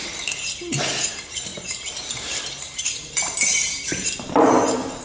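Teaspoons stirring and clinking against ceramic mugs, several spoons at once, in repeated light taps. A man's voice sounds briefly near the end.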